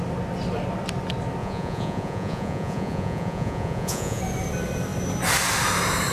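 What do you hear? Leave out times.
Inside a stopped Keikyu New 1000 series commuter train: a steady low hum from the car.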